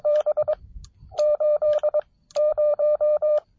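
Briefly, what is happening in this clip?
Morse code from the Xiegu X6100 transceiver: a single steady mid-pitched note keyed on and off in quick dots and dashes, in groups separated by short pauses. Several brief bursts of radio static fall between the groups.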